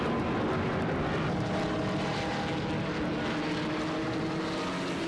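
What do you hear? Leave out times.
Engines of cars running hard on a race track, their pitch rising and falling.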